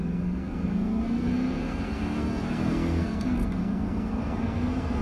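LS V8 truck engine at wide-open throttle, heard from inside the cab, rising in pitch as it pulls. The pitch drops once about three seconds in, a gear change, then holds as it keeps pulling.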